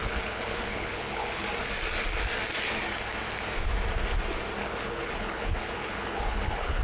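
Spatula stirring chop suey in a wok of simmering sauce over a gas burner, with a louder stretch of scraping about one and a half seconds in, over a steady hum.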